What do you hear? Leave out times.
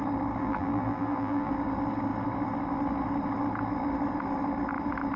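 An RC model Coast Guard 47 boat's electric drive motor running steadily underway, heard from a camera mounted on the hull.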